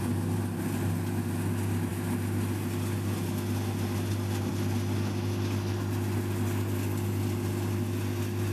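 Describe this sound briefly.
Tractor-powered soybean thresher running: the tractor engine's steady drone together with the thresher's drum and fan.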